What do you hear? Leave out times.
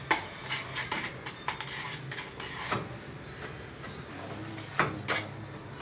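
Metal putty knife scraping and tapping in irregular clicks and short scrapes as putty is spread along gypsum-board ceiling seams and scooped from a cup.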